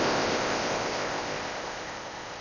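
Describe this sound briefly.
A steady rushing noise.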